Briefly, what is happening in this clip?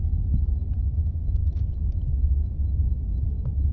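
Wind buffeting the microphone outdoors: a steady low rumble, with a few faint clicks.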